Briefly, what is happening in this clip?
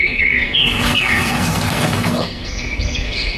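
Small birds chirping over and over, with handling noises from cleaning a counter.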